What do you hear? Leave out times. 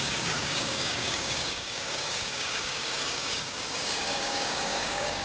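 Steam locomotive 1638, a Southern Railway U class 2-6-0, moving slowly with a loud hiss of steam from its open cylinder drain cocks.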